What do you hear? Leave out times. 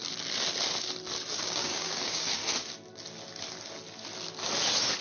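Clear plastic wrapping crinkling and rustling as it is pulled off the round nylon carry bag of a collapsible photo background.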